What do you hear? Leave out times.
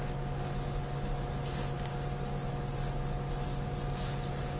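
Pencil scratching on drawing paper in many short, quick strokes as braid strands are sketched, faint, over a steady low hum.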